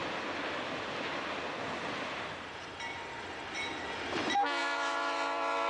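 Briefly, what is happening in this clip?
Freight cars rolling past over a grade crossing.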